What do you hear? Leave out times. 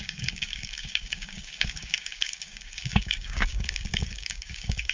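Sea water heard by a camera held underwater: an uneven low rumble of moving water with a steady hiss and constant fine crackling clicks.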